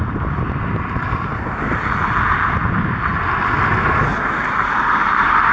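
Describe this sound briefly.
Southwest Airlines Boeing 737 jet airliner passing low overhead on approach.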